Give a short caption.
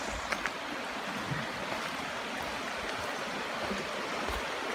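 Shallow mountain creek running over a rocky bed: a steady rush of flowing water, with a few faint clicks.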